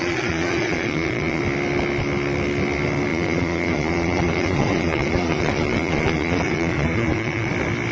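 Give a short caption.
Motorcycle running at a steady cruising speed with wind noise over the microphone.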